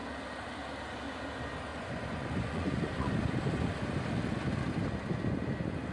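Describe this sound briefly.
Rice combine harvester running steadily as it cuts and threshes rice in the field, its engine and threshing works droning with a faint thin whine.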